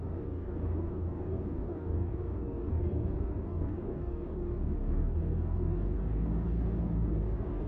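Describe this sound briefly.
Cabin noise inside a moving car: a steady low rumble of engine and tyre noise.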